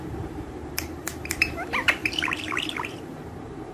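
Indian ringneck parakeet chattering: a few sharp clicks, then a quick run of short chirps rising and falling in pitch for about a second and a half.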